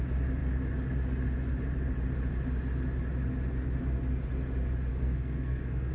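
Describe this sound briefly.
Car driving at a steady speed: a steady low engine drone with road rumble.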